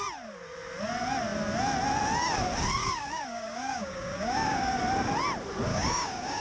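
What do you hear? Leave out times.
Racing quadcopter's four T-motor F60 III 2500kv brushless motors and propellers whining, heard from the camera on the drone itself.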